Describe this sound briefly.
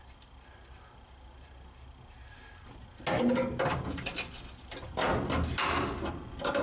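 Irregular bursts of noise from sheet-metal repair work on a truck cab's floor pan.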